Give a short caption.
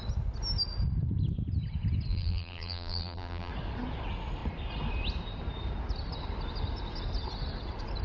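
Small birds chirping and calling again and again over a steady outdoor hiss.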